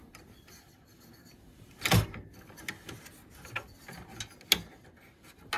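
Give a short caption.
Irregular sharp plastic clicks and knocks as the CPU heat sink fan's push-pin plungers are pressed down into the motherboard mounting holes to engage their latching hooks, with fingers rubbing and tapping on the cooler. A few of the snaps are much louder than the rest.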